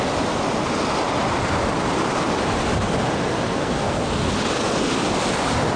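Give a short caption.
Sea surf breaking and washing up a sandy beach in a steady rush, with wind buffeting the microphone.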